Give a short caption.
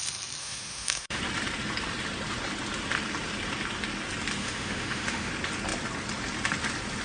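Slices of Korean zucchini (aehobak) frying in oil in a pan.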